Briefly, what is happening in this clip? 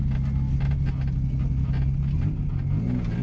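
1983 Porsche 911 Turbo's 3.3-litre single-turbo flat-six, heard from inside the car's stripped cabin while driving.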